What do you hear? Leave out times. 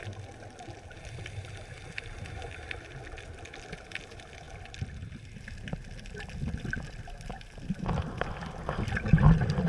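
Scuba diver breathing underwater through a regulator.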